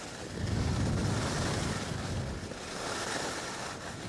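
Wind rushing over the microphone of a moving skier, with skis hissing over slushy spring snow; a gust of low buffeting rumble swells about a second in.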